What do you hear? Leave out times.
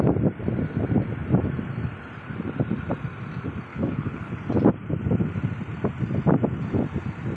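Heavy trucks running in a loading yard, mixed with wind buffeting the microphone in irregular gusts.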